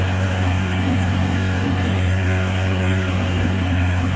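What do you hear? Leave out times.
Portable fire pump's petrol engine revving up.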